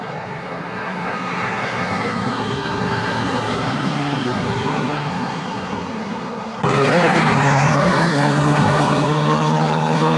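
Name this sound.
car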